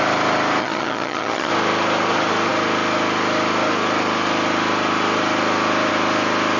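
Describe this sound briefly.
Wood splitter's 5 hp engine running steadily while driving a newly installed two-stage hydraulic pump on its test run, as the ram is cycled out and back.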